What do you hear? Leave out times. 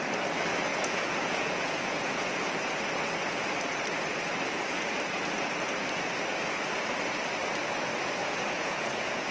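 Steady rain falling on trees and puddled ground.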